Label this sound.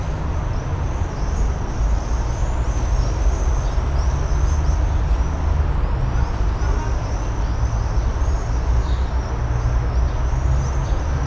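tram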